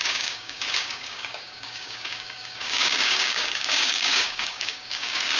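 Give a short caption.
A clear plastic bag full of cardboard jigsaw puzzle pieces crinkles and rustles in long stretches as it is handled.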